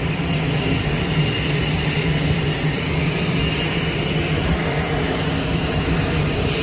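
Steady rumble of turbulent water pouring out below a dam, with a low steady hum running through it.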